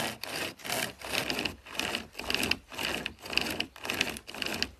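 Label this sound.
pocket chainsaw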